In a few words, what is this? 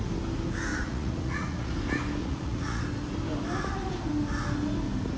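crow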